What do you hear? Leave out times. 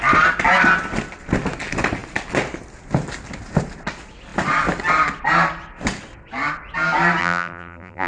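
Chinese geese fighting: loud, harsh honking repeated in rapid runs, mixed with the beating of wings.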